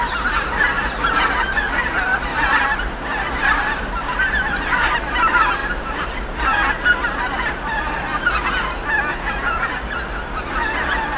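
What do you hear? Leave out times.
A large flock of geese honking, many calls overlapping in a continuous chorus.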